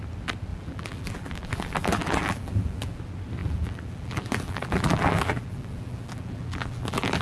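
Plastic sleeve pages of a card binder being turned, crinkling faintly a few times, loudest about one and a half seconds in and near the end.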